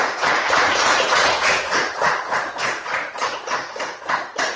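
A small group of people applauding, a dense run of sharp hand claps that starts suddenly and keeps up at several claps a second.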